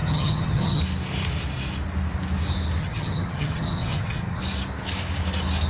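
A small bird chirping, about seven short high chirps at irregular intervals, over a steady low hum.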